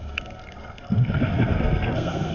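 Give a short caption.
Underwater sound of scuba breathing.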